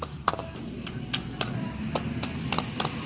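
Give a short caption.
A broiler (meat) chicken pecking rolled oats from a plastic bowl.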